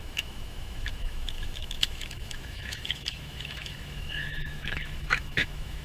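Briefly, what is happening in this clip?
Scattered light clicks and scrapes as a gloved hand handles a fishing line and a small perch at an ice-fishing hole.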